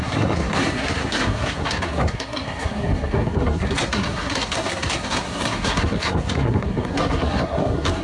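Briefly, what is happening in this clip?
Automated side-loader garbage truck collecting a trash cart: the diesel engine runs under load with a steady hydraulic whine as the arm grabs, lifts and dumps the cart, with repeated clanks and thuds of the cart and falling trash.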